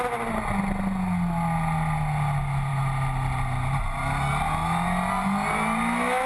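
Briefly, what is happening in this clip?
Honda CBR1000RR sport bike's inline-four engine at full race pace, heard from on board. Its revs climb hard through the gears and drop sharply under braking and downshifts several times.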